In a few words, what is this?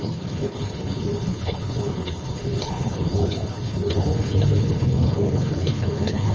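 rooster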